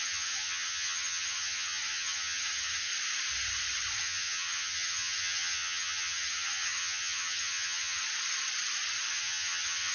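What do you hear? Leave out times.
Steady rain falling, an even hiss.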